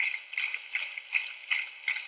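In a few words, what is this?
clapping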